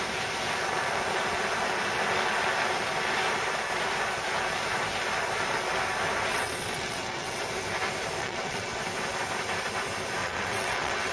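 Handheld butane blowtorch flame hissing steadily as it heats a lead weight until it turns shiny silver, the stage before the lead is dipped in plastic coating.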